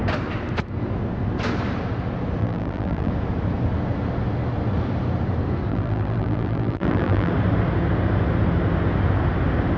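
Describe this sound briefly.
Steady loud rumble of a ferry's machinery filling the enclosed steel car deck.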